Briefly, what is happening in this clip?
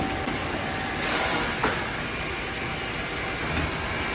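Steady hum and air rush of a running Liebert computer-room air conditioning unit, with a few sharp clicks and knocks as the cabinet's panels and latches are handled.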